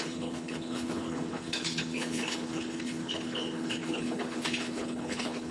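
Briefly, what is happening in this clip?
Metal gun parts clicking and scraping as the barrel is worked onto the magazine tube: scattered sharp metallic clicks and taps.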